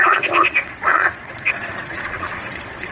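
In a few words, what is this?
frog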